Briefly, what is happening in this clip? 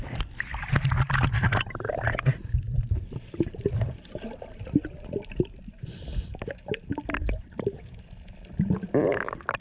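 Water gurgling and sloshing around an underwater action camera at and below the sea surface, with irregular bubbling and crackling bursts and a deep, muffled rumble in stretches.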